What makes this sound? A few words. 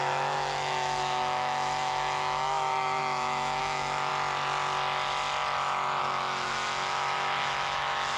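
tractor engine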